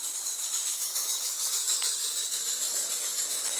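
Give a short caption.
Edenhouse 'Ralph' coal-fired 16mm-scale live steam locomotive running along the track, with a steady hiss of steam.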